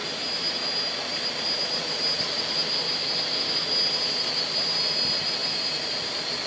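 Quadcopter's electric motors and propellers whirring steadily in flight: a constant high whine over a hiss.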